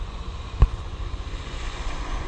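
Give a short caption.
Wind rumbling on the microphone over the wash of small waves breaking on the beach.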